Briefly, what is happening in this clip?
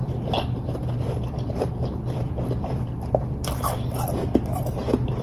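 Close-miked crunching and chewing of refrozen powdery snow ice, with irregular crisp crunches and crackles throughout.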